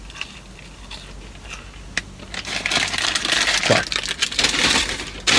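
Paper fast-food packaging crinkling and rustling as it is handled, starting about halfway in and loudest near the end.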